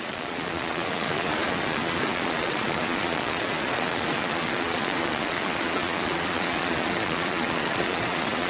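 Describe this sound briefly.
Waterfall.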